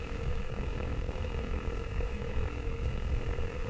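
Steady electric motor whine at a constant pitch, typical of a kayak trolling motor running at a fixed speed while dragging baits, over a low uneven rumble.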